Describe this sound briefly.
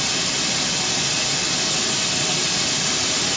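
Steady hiss of compressed air venting from an Indian Railways coach's alarm-chain valve after the emergency chain has been pulled, emptying the brake pipe so the train's brakes apply.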